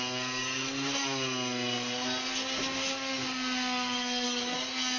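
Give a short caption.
An electric power tool motor running steadily with a constant whine.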